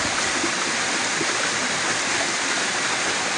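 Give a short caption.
Shallow rocky stream running, a steady rush of water.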